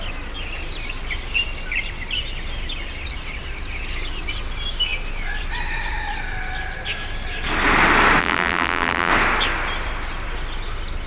雲林縣水林鄉蕃薯村 - Environmental sounds
small Town, Broadcast Sound, Birds singing, Pumping motor sound, The sound of firecrackers, Binaural recordings, Zoom H4n+ Soundman OKM II